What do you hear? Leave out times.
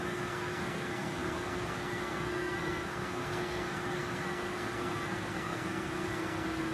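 Steady hum of factory machinery: one constant tone over an even drone, with no distinct strokes or changes.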